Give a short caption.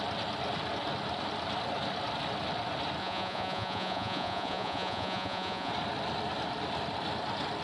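Diesel engines of Massey Ferguson tractors towing threshers along a dirt track, the sound swelling as they pass and easing off.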